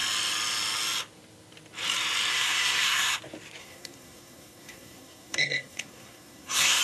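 Electric drive motor and gearbox of a Rochobby 1/12 Willys MB RC crawler running at full throttle in two short bursts with a brief pause between them, then a few clicks and a short beep, and the motor spinning up again with a rising whine near the end.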